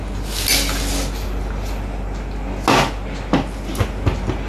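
Metal spoon clinking against a steel bowl of mango pieces: a light clink near the start, one sharp clink about three seconds in, then several lighter taps.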